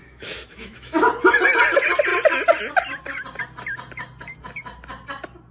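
A person laughing: a run of quick giggles starting about a second in, then tailing off in a few fainter chuckles.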